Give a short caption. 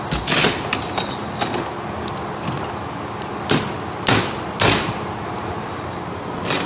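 Steel hammered against a steel floor chain: about a dozen irregular, sharp metal clanks with a short ring, some in quick pairs.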